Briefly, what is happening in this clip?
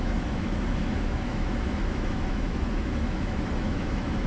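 Steady engine and tyre noise of a Chevrolet Silverado pickup driving slowly along a dirt road, heard from inside the cab.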